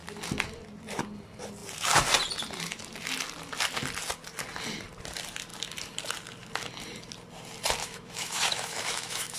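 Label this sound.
paper wrapping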